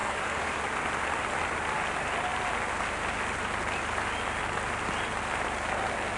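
Concert audience applauding steadily between songs.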